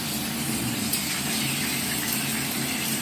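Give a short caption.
Fish heads frying in hot oil in a stainless steel kadai: a steady sizzle, with a couple of faint clicks.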